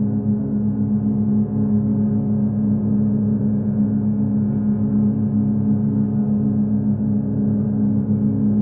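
Bowed double bass tones held and layered into one dense, steady low drone of many close pitches.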